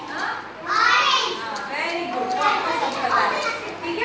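A group of young children's voices talking and calling out, several at once.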